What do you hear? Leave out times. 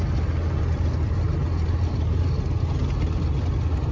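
Cabin noise of an old Soviet-era car driving on a gravel road: a steady, loud engine drone with tyre and road rumble.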